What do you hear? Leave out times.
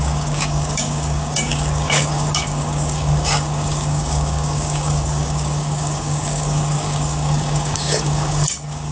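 Sweet-and-sour sauce with carrot and onion strips sizzling and bubbling in a pan, a steady hiss over a low hum.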